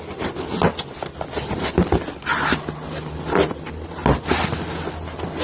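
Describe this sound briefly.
Cardboard phone packaging handled by hand: a sleeve sliding off a box, with tearing and crinkling of paper or plastic wrap and scraping, and irregular sharp taps and knocks as the boxes are set down on the table.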